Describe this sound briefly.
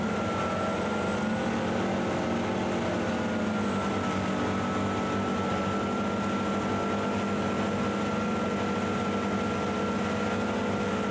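Dodge Ram pickup's engine held at high revs, its pitch rising and falling, with a high whine riding above it, as the truck sits stuck in deep mud.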